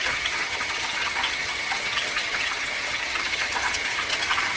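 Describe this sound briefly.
Hot oil sizzling and crackling steadily as battered chicken pieces deep-fry in a wok.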